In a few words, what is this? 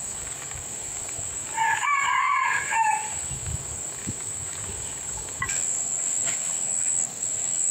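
rooster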